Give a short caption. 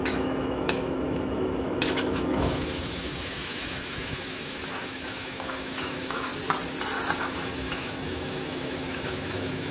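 Sweet corn kernels frying in hot oil and spices in a nonstick pan and being stirred with a plastic spoon.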